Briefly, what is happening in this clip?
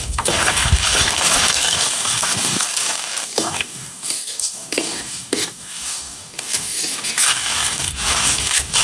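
Hands swishing fresh leafy greens through a bowl of water.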